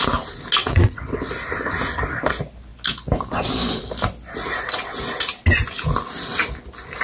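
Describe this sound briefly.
Chewing and mouth sounds of someone eating fried rice and tofu, broken by a few sharp clinks of a metal spoon against a metal plate.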